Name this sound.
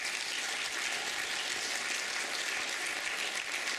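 audience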